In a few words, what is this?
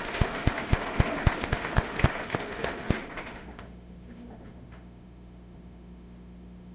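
applause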